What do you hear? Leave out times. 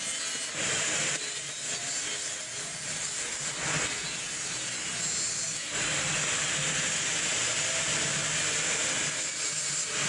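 Electric soap-and-paint mixer running, its motor turning the stirring shaft in a plastic drum of liquid.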